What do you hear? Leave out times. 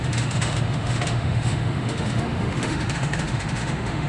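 Busy store ambience: a steady low hum with indistinct background voices and scattered light clicks and rustles.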